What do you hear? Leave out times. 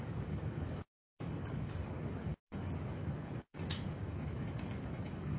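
Laptop keyboard typing: scattered key clicks in short runs, the sound cutting to dead silence between runs.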